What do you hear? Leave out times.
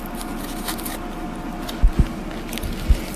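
Light rustling and ticking of paper and foam flowers and card being handled on a tabletop.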